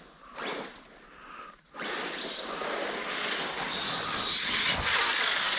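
Radio-controlled Kraton monster truck running through wet snow: its electric motor whines higher as it speeds up, over a steady noisy rush. A single sharp knock comes near the end.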